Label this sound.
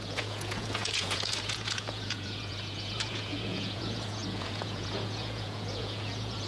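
ambience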